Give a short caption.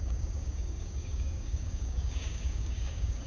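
Steady high-pitched drone of insects, over a constant low rumble, with scattered small clicks and rustles.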